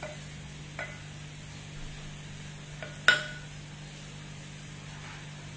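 Wooden spoon stirring rice in an aluminium pot, knocking against the pot a few times with short metallic rings; the loudest, sharpest clink comes about three seconds in. A low steady hum runs underneath.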